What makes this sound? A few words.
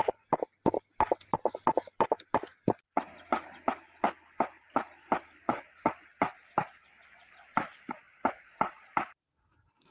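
mortar and pestle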